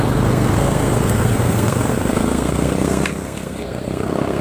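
A motor vehicle engine running close by with a rapid, even beat, dropping in level about three seconds in.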